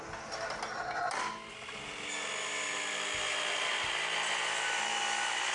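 Festool KAPEX KS 120 sliding compound miter saw running and cutting through crown molding: a sharp click about a second in, then the saw's whine and cutting noise swelling and easing off near the end.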